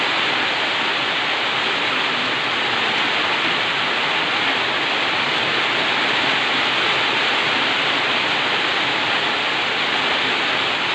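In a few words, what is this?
rain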